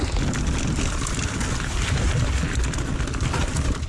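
Mountain bike riding fast down rocky forest singletrack: tyres rumbling and crunching over stone and gravel, with many sharp clatters from the bike over the rocks. Heavy wind buffets the chest-mounted action camera's microphone.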